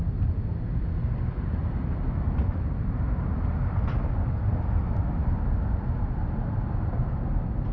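Steady city street traffic noise with a heavy low rumble.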